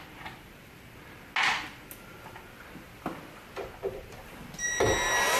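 Handling noise with one sharp knock a little over a second in. About four and a half seconds in, a cordless drill-driver starts whirring as it drives a screw into the mini-split indoor unit.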